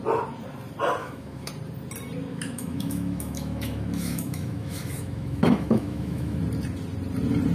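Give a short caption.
Chopsticks clinking against a ceramic rice bowl during a meal.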